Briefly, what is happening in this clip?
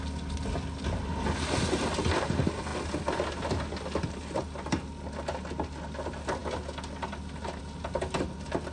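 Heavy diesel earthmoving machine running steadily, with repeated clanks and knocks as it works dirt.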